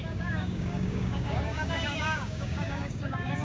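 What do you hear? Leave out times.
Several people talking over one another, with the steady low rumble of a jeepney engine underneath, heard from inside the cabin.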